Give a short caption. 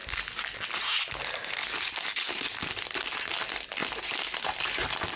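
Foil wrapper of a Pokémon TCG Brilliant Stars booster pack crinkling and tearing as it is pulled open by hand: a dense run of crackles.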